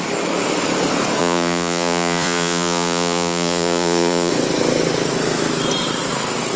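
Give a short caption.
Outdoor ambience: a steady, high-pitched insect drone over a hiss, with faint background voices.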